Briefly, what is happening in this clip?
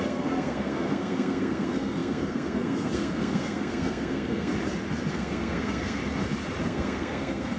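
Freight train passing close by.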